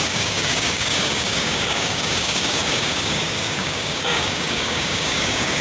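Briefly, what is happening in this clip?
Strong storm wind gusting through trees, with rain and wind buffeting the phone's microphone as a steady roar.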